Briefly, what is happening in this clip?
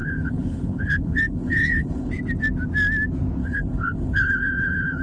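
A person whistling a tune inside a moving car, short notes and longer held ones with a wavering vibrato, over the steady low rumble of the car's engine and road noise.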